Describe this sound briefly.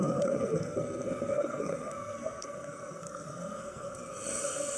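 Scuba diver breathing through a regulator underwater.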